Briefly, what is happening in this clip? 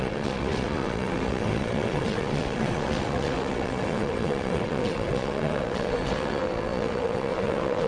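Express passenger train running past the platform. The rush of wheels on rail.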